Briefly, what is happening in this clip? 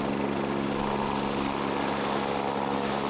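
Beechcraft A36 Bonanza's six-cylinder piston engine and propeller droning steadily.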